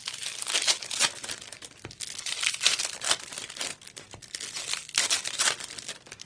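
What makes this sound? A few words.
card pack wrapper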